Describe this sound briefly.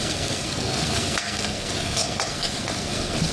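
Chopped coriander leaves, onion and green chilli sizzling in hot coconut oil in a pan, a steady frying hiss. A spatula stirs them, and it clicks and scrapes against the pan now and then.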